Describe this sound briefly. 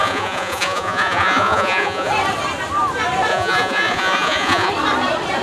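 Several people talking at once in a busy open-air market: overlapping voices of vendors and shoppers in steady chatter.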